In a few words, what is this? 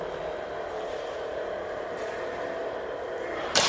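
lightsaber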